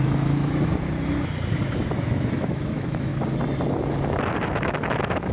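Motorbike riding along a road, with steady engine and road noise and wind buffeting the microphone. A steady engine hum stands out for the first second and a half, and the wind buffeting grows rougher about four seconds in.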